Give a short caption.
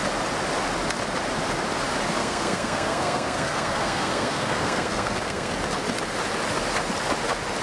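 North Sea surf washing steadily onto a sandy beach, a continuous rush of breaking waves.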